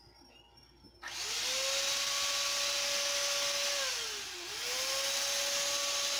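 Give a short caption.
Electric paint spray gun spraying black paint in about eleven short bursts. Each burst is a motor whine with a hiss of spray that slides down in pitch as the trigger is let go.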